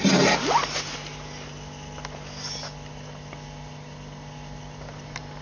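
A brief scraping rub, then a faint steady low hum.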